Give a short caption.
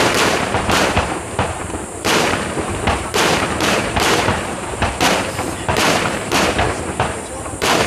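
Fireworks display.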